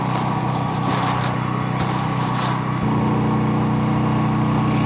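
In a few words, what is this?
engine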